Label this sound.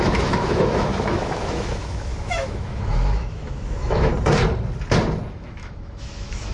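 dump truck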